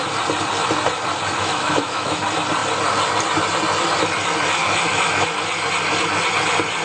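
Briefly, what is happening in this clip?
Electric stand mixer running steadily, its dough hook kneading bread dough as water is worked into the flour.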